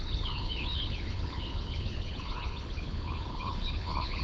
水上巷, 埔里鎮桃米里, Nantou County - early morning
Bird sounds, Crowing sounds, Morning road in the mountains
Nantou County, Puli Township, 水上巷